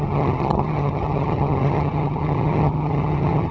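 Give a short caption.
Lexus IS-F's 5.0-litre naturally aspirated V8 heard right at its stacked twin tailpipes while driving.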